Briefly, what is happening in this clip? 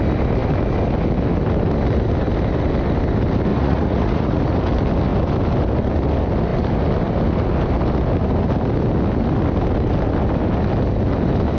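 Steady wind rush on the microphone, with the running noise of a KTM motorcycle cruising at road speed.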